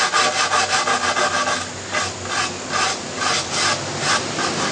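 Brass wire brush scrubbing back and forth over stripper-softened finish on a molded oak table edge: quick scratching strokes about four or five a second, growing quieter and more spaced after about two seconds.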